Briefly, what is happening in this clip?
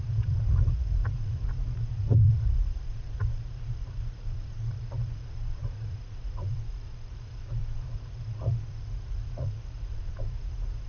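Small waves slapping against a bass boat's hull: a low rumble with irregular thuds and knocks.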